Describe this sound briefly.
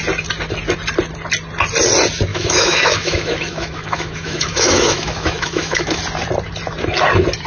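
Close-miked chewing and lip-smacking of a man eating lettuce-wrapped pork with kimchi and spicy noodles. Wet smacks and crunches repeat irregularly throughout.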